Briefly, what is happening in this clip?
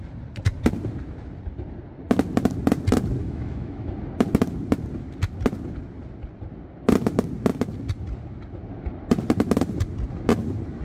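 Aerial firework shells bursting overhead in quick succession.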